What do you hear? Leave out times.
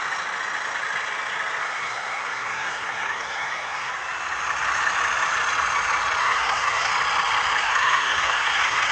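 HO scale model freight train running past: steady running noise of the cars on the track, mixed with the diesel engine sound of a sound-equipped model locomotive.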